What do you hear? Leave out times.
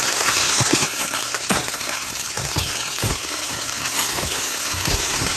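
A small snow shovel scoops and scrapes packed snow, with boots crunching in snow: a crunchy hiss broken by scattered sharp knocks and scrapes.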